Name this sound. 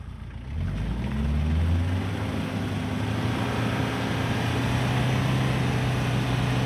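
diesel engine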